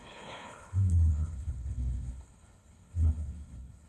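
Mostly quiet: a faint breath-like exhale at the start, then a few soft, dull low thumps about a second in and again just after three seconds.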